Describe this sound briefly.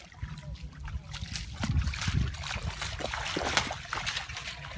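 Feet wading and splashing through shallow, muddy floodwater, with the water sloshing and scattered small clicks.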